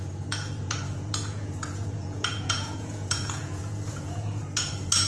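A spoon repeatedly knocking and clinking against a mixing bowl while ingredients are handled: about a dozen sharp clinks at uneven intervals, the loudest near the end.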